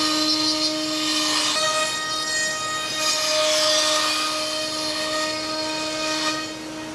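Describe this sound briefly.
HSD spindle of a CNC router whining at a steady pitch while the bit routes pre-finished maple plywood.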